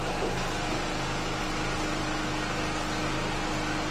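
Steady mechanical hum with an even hiss behind it.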